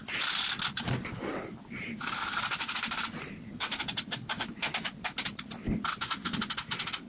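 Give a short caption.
Felt-tip marker scratching on coloring-book paper, faint, in short back-and-forth strokes with brief pauses between them.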